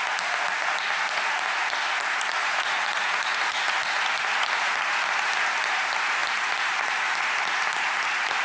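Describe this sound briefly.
An audience applauding, a dense steady clatter of many hands clapping.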